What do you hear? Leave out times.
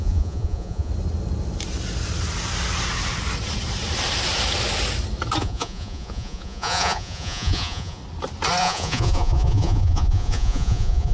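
Honda Accord engine heard from inside the cabin, trying to start: a low rumble.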